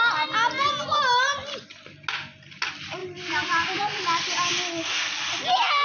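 A group of children talking and chattering over one another. About one and a half seconds in it dips quieter, with two short clicks.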